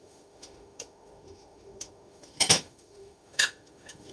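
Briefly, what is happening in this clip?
Wooden rolling pin rolling out pastry dough on a board, with scattered sharp knocks and clicks of the pin and kitchen utensils against the board and short stretches of rubbing.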